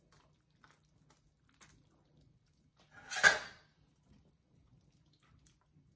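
Pieces of corn on the cob dropped into a stockpot of boiling broth, with one loud splash about halfway through and a few faint knocks around it.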